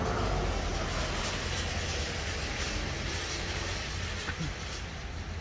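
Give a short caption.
A passing vehicle's loud rushing noise over a steady low hum.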